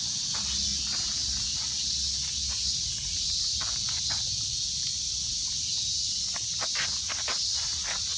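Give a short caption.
A steady, high-pitched chorus of insects, with light footsteps on a dirt ground as a small dog walks about.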